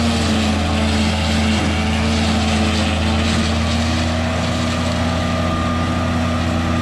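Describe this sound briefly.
Lebanon silage processor running in standing corn, chopping stalks and blowing silage through its spout into a wagon.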